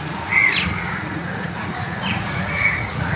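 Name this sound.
crow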